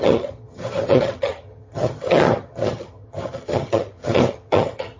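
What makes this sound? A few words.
knife chopping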